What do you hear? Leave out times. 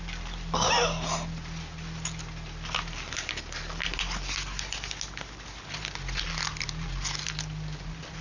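Biting and chewing a sheet of printed paper.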